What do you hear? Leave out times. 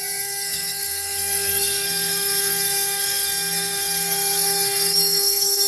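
High-speed CNC spindle running with a steady whine while a small end mill cuts a carbon fiber plate under a stream of water coolant.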